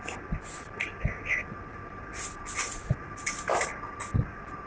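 Two kittens play-fighting: scattered light taps, clicks and a few dull thumps, with brief scratchy rustles, as their paws and claws scuffle on the floor covering and a sheet of paper.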